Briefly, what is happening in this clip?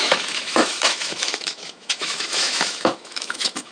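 Chocolate bar wrapper being opened by hand, with irregular crinkling and tearing that comes and goes and a quieter spell in between.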